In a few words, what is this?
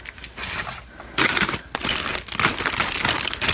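plastic packaging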